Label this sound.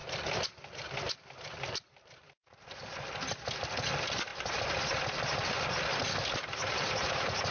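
stationary engine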